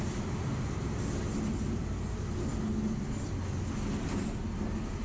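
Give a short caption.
MWM 6.12 TCE six-cylinder turbodiesel of a VW 17.230 EOD bus running under way, heard from inside the passenger cabin with road noise.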